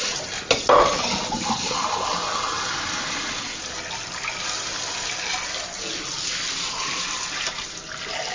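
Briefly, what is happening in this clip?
Water spraying over dishes in a sink, a steady hiss.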